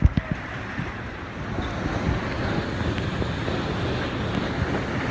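Steady rushing noise of water and wind buffeting the microphone, with a few low knocks in the first half second.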